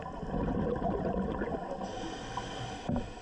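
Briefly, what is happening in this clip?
Scuba diver breathing through a regulator underwater.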